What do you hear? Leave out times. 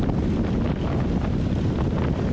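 Heavy wind buffeting the microphone over a steady low rumble, as from a camera on a moving vehicle.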